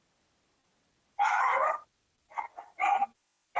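A dog barking faintly: one longer bark about one and a half seconds in, then a few short barks near the end, with dead silence between.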